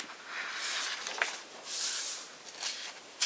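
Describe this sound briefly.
Pages of a thick hardcover book being turned by hand several times in a row. Each turn is a rustling swish of paper, with a few sharp flicks as pages fall.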